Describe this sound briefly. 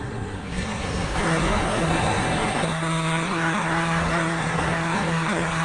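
Radio-controlled model plane's motor and propeller, recorded from the plane itself by its on-board camera.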